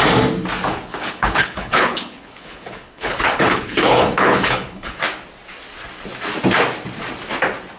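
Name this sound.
plasma cutter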